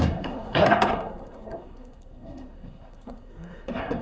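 Table football game in play: two loud, sharp knocks of the ball struck by the players' figures, about a second apart, then quieter clicking and rattling of the rods, with more knocks near the end.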